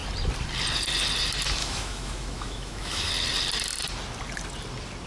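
Spinning reel being wound in two short spells while a hooked carp is played on a bent rod, its gears whirring and ticking.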